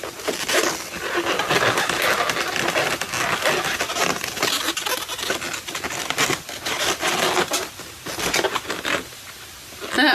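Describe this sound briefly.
Latex twisting balloons rubbing, squeaking and crinkling as they are handled and twisted.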